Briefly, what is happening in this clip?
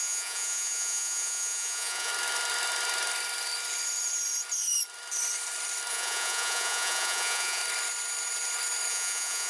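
Bandsaw running and cutting through a wooden plane blank: a steady machine sound with a constant whine.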